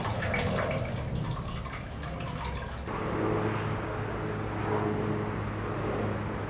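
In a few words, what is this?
water tap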